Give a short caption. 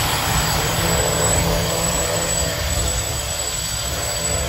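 Homemade quadcopter drone's electric motors and propellers humming steadily, growing fainter, over a low rumble.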